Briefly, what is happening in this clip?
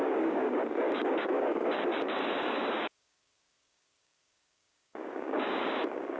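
Narrowband FM radio hiss from a satellite downlink on 145.8 MHz, heard through a software-defined radio receiver.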